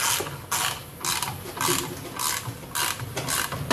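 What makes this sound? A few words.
ratchet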